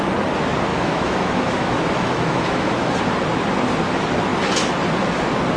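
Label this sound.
noise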